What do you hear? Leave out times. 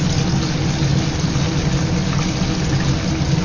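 Quail deep-frying in a kadai of hot oil, the oil bubbling and sizzling steadily, over a constant low hum.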